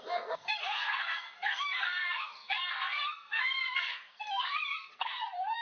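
Repeated high-pitched screaming cries in short bursts, one after another, each bending up and down in pitch, with no low growl or bark beneath them.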